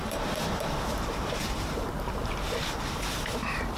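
Sipping a cold drink through a stainless-steel straw from a plastic lidded cup: a quiet steady suck with a scattered series of small metallic clicks and clinks of the straw in the cup.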